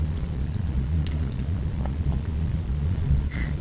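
Steady low room rumble with a few faint, small clicks of pottery and glass items being handled on a wire shelf.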